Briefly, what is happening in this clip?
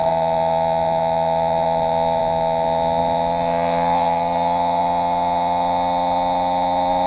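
Two-stroke motorized-bicycle kit engine, with an AF80 crank and a 49 mm cylinder, running steadily under way.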